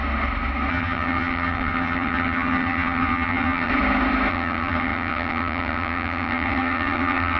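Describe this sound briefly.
Jet boat running at speed up a river: the engine's steady drone mixed with rushing wind and water spray.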